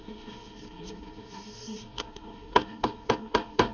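A clear rigid plastic card holder tapped down on a tabletop: one tap, then a quick run of five sharp taps about four a second near the end.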